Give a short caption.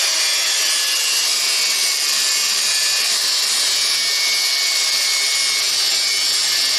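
Angle grinder running under load, cutting the corners off a high-carbon steel file held in a vise.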